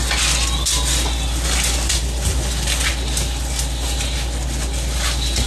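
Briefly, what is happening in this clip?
Raw chicken pieces being turned over by hand, with scattered soft taps and clicks, over a steady low hum.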